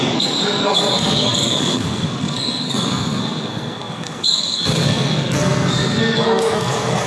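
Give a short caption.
Basketball game on an indoor court: the ball bouncing on the sports floor and sneakers squeaking, with players' indistinct voices, echoing in a large hall.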